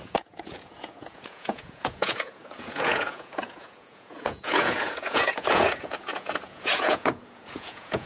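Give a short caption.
Irregular knocks, clatter and rustling of household items being handled and set down: plastic food boxes and metal tins put into a plywood kitchen unit on a van's wooden floor.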